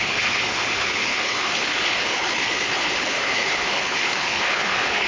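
MGB GT's 1.8-litre B-series four-cylinder engine idling steadily as it warms up.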